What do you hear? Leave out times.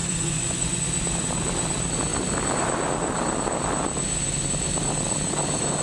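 Octocopter's eight brushless motors and propellers humming steadily in flight, heard from the camera on board, with a steady thin high whine.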